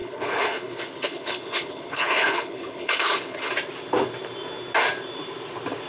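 Steel plates and parts handled on a steel table: a run of clinks, short scrapes and knocks of metal on metal. The loudest is a sharp knock about four and a half seconds in.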